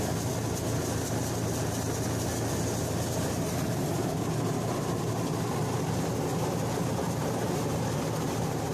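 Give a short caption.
John Deere 330 combine harvester running steadily while threshing, a constant low engine hum under the even noise of the machine working.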